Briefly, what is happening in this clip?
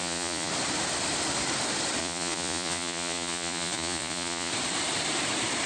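Surma River floodwater rushing through a breached dike in a steady, loud roar of turbulent water.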